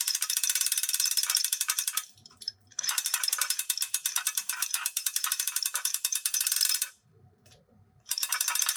Sound effects > Other mechanisms, engines, machines
#37:56 chain rubs on the metal sounds duller Pulling on a Heavy-duty pull chain -Foley-
metal, clink, machinery, chain-rattling